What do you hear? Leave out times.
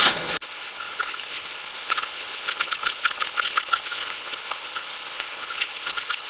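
Kitchen knife slicing raw pork on a bamboo cutting board.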